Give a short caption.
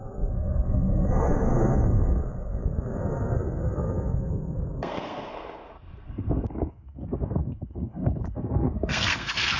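High-power model rocket motor lighting and burning at lift-off.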